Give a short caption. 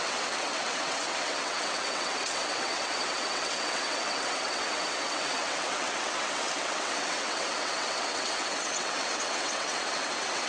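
Steady, even rushing hiss of forest ambience with no monkey calls.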